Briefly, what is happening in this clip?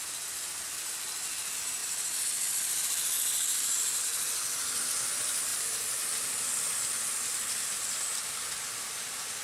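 Several vintage Märklin H0 model trains running on metal M-track.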